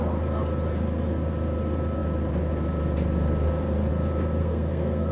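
Bus engine idling steadily, heard from inside the passenger saloon: a low drone with a steady thin whine over it that stops near the end.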